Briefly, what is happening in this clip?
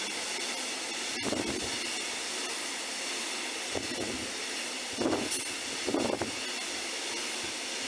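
Freight train passing close at speed.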